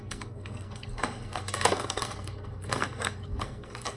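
Granola crunching as it is chewed close to the microphone, with the plastic cereal bag crinkling: an irregular run of crisp crackles, loudest about two seconds in.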